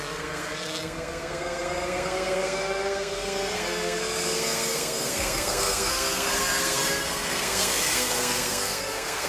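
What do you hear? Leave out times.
A pack of racing pocketbikes with small two-stroke engines, their high engine notes rising and falling in pitch as the bikes accelerate and close in. Several engines are heard at once, at different pitches.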